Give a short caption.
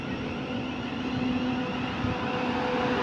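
Thameslink Class 700 (Siemens Desiro City) electric multiple unit running alongside the platform, its traction equipment whining in several shifting tones over wheel and rail noise.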